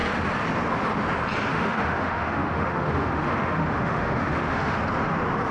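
Ice hockey rink sound during play: a steady rushing noise, with a few faint short scrapes or knocks about one and three seconds in.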